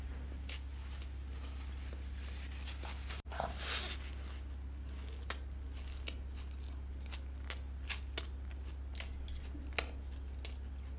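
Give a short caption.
A person eating, biting and chewing.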